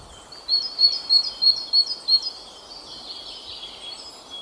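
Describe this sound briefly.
Songbirds singing: short phrases of quick, high chirping notes, repeated with pauses between them, over a steady background hiss.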